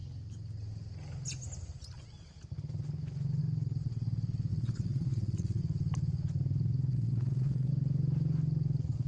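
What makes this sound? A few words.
motorcycle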